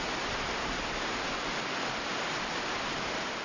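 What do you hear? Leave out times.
Waterfall rushing: a steady, even noise of falling white water.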